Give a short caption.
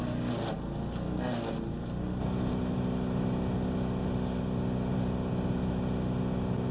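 Small gas-engine wood chipper running at a steady speed.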